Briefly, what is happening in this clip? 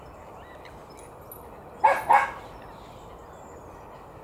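Waterfowl calling on a lake over a steady low rush of background noise.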